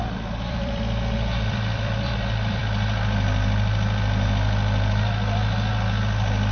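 Steady low hum of diesel engines idling: a Thaco Forland dump truck and a Doosan DX55 excavator running side by side during loading.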